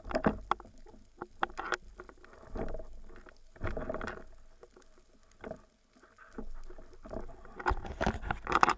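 Underwater water rush with irregular clicks and knocks from a diver's spearfishing gear being handled. The noise swells in several rushes and is loudest near the end.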